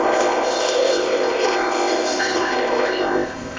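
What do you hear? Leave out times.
Freight locomotive air horn sounding two long blasts.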